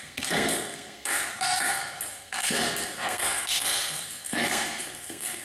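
Table tennis balls struck by paddles and bouncing on the tables, a quick irregular string of sharp ping-pong clicks, roughly one to three a second, echoing in a large hall.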